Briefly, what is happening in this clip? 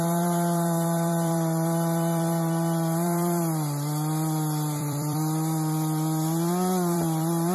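Echo CS-590 two-stroke chainsaw cutting into a large log, running at high revs under load.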